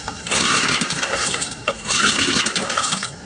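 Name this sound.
pull-start engine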